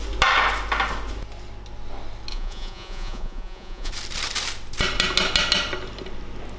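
Kitchen clatter: a foil-lined baking tray and salmon fillets handled on the worktop, then a metal mesh sieve knocking and scraping on a ceramic plate as vegetables are tipped out, with a run of quick clicks about four and a half seconds in.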